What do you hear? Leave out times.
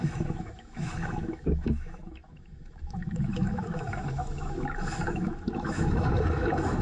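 Underwater scuba sound.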